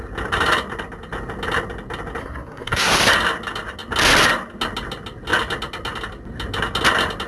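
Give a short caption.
Camera rattling and clattering loose in a bicycle basket while riding, with irregular sharp knocks over a steady road rumble. The rider calls it really rattly and noisy.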